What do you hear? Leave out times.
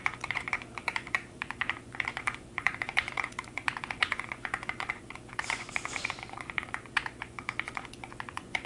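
Fast continuous typing on a Louise Alice-layout mechanical keyboard with a forged carbon-fibre plate, NovelKeys Silk linear switches and SA-profile keycaps.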